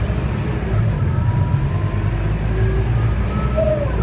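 Scania K280UB city bus running under way, heard from inside the passenger cabin: a steady low rumble from its 9.3-litre five-cylinder Scania DC9 diesel and drivetrain, with faint whining tones that slide in pitch, one falling near the end.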